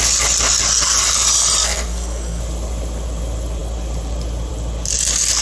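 Dry tapioca pearls poured from a cup into a pot of boiling water, a hissing patter as they hit the water: two pours, one of about two seconds at the start and a shorter one near the end. A steady low hum runs underneath.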